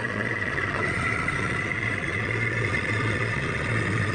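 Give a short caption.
Eicher 380 tractor's diesel engine working under load as it pulls a loaded trailer through shallow water.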